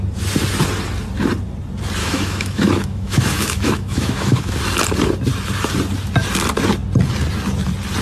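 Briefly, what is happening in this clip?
Hands pressing, squishing and stretching thick slime: a string of irregular crackling pops and squelches.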